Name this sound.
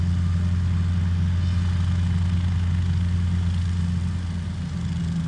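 helicopter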